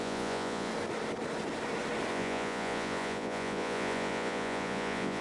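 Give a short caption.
Passenger excursion boat under way: a steady engine hum with the rush of the churning wake, and wind buffeting the microphone.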